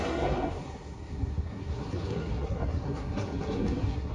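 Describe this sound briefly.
Pan Am Railways freight train's diesel locomotives running past.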